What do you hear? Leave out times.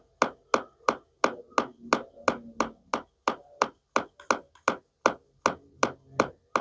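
Plastic toy knife tapping over and over on a plastic toy tomato and cutting board.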